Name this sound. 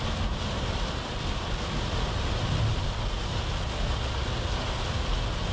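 car interior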